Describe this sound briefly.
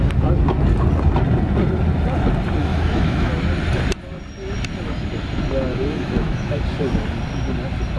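Railway passenger coaches rolling past close by, a steady low rumble of wheels on rail.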